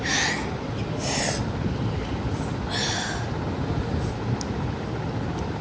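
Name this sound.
breathing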